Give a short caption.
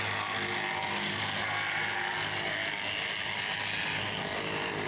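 Plate compactor running steadily: its small engine and vibrating plate give a continuous drone with a strong low hum.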